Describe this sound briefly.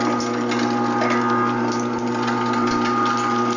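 Electric meat grinder running with a steady motor hum while grinding venison through a coarse plate.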